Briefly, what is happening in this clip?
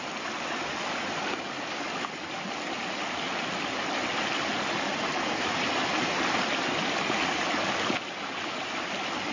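A shallow, rocky mountain stream rushing and rippling over stones in a steady wash of water noise, its level changing abruptly a few times.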